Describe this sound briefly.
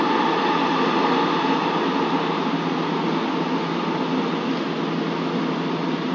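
Busan Metro Line 2 subway train running between stations, heard from inside a passenger car: steady running noise with a few steady hum tones underneath.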